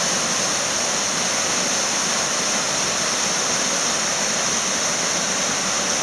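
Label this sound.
waterfall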